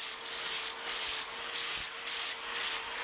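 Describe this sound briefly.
Cordless drill spinning a sanding disc against the charred wood of a carving, lightly sanding the burnt surface while leaving the dark spots in the crevices.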